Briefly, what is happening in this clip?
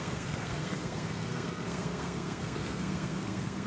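Road traffic, with motorcycle and car engines running and passing.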